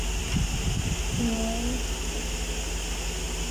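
Steady room hum and hiss throughout, with one short, soft voiced murmur about one and a half seconds in.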